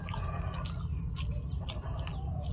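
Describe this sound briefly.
Chickens clucking, with small birds chirping, over a steady low hum. Short clicks and smacks of someone chewing food eaten by hand run throughout.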